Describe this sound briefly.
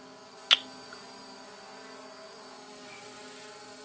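DJI Phantom quadcopter's motors and propellers buzzing faintly and steadily as it hovers and shifts back and forth.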